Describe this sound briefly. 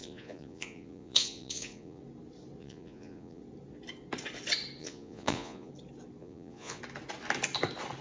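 Hands peeling shrimp and picking through a seafood boil in a paper-lined tray: small cracks, clicks and crinkles of shell and paper.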